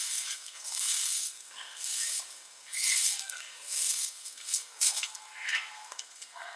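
Pressure cooker on a wood fire letting off steam in short hissing puffs, about one a second, as its pressure builds. There is one sharp click about four and a half seconds in.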